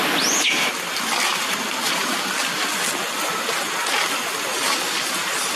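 A macaque gives one short high squeal that rises and then falls, about half a second in. After it there is only a faint steady outdoor hiss with a few soft ticks.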